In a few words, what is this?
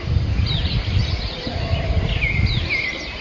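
howler monkey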